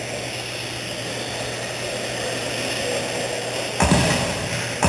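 Electric radio-controlled 2wd stadium trucks racing on an indoor dirt track: a steady hum, then two loud thuds about four and five seconds in, a second apart.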